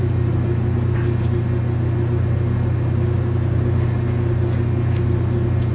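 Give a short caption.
Steady low background hum.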